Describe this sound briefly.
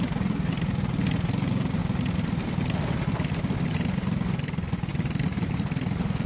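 Briggs & Stratton LO206 kart engine, a single-cylinder four-stroke, running steadily close to the microphone with no big revs.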